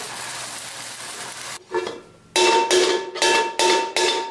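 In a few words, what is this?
hammer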